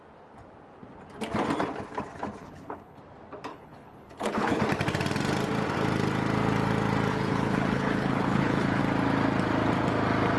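Straight-piped walk-behind lawn mower engine starting: a short burst about one and a half seconds in, then about four seconds in it catches and runs loud and steady.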